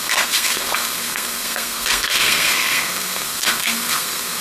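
A tarot deck being shuffled by hand: several sharp clicks of cards striking and snapping against each other, with a short rustle of cards sliding about two seconds in.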